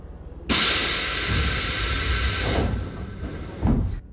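Compressed air venting from a Tobu 8000 series train's pneumatic system while it stands at a platform: a sudden loud hiss starts under a second in, holds steady for about two seconds, then fades, with a brief second puff just before it cuts off.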